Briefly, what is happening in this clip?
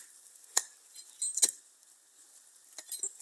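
A short-handled hand tool chopping into dry, stony soil: about a dozen light, sharp knocks, unevenly spaced, with a clink where it hits stones.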